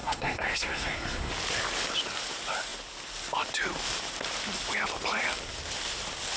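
Soft, low-voiced speech in short snatches, with a single sharp click about four seconds in.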